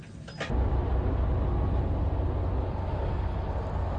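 Boat's Detroit 60 Series diesel running under way, a loud, steady low rumble with water rushing along the hull; it cuts in suddenly about half a second in.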